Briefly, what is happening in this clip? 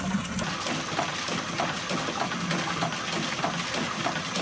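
Water from a 6-inch Rider hot air pumping engine pouring in a steady stream out of its standpipe into a galvanized bucket, with the engine's regular clicking running under the splashing.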